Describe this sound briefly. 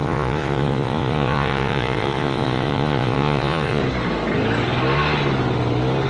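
Vintage AMF Ski Daddler snowmobile's single-cylinder two-stroke engine running under way, its pitch rising and falling again and again as the throttle is worked.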